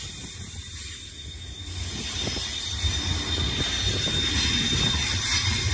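BNSF double-stack container train rolling past: a steady rumble of steel wheels on rail, growing louder.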